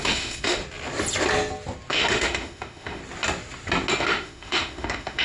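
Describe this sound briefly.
Irregular metallic clinks, knocks and rattles of tools and parts as the rear wheel of a 2006 Honda CRF250R dirt bike is taken off: the drive chain lifted off the sprocket and the axle and wheel worked out of the swingarm.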